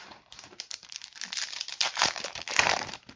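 Wrapper of a Topps baseball card pack crinkling and tearing as it is pulled from the box and ripped open, a dense crackle that is loudest about one and a half to two and a half seconds in.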